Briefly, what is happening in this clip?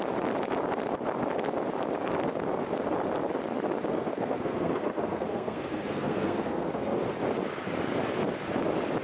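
Steady wind rush on the microphone of a motorcycle moving along a gravel road, mixed with engine and tyre noise.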